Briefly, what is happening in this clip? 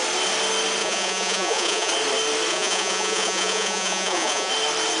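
Dirt Devil ReAction D2 bagless upright vacuum cleaner running steadily on carpet, its motor note shifting slightly in pitch now and then as it works.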